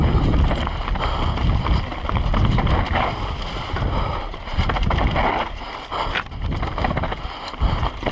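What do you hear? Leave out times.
Mountain bike descending a rough dirt and rock trail, heard from a helmet camera: wind buffeting the microphone over the rumble and rattle of tyres and frame on the ground, rising and falling with the terrain, with scattered knocks.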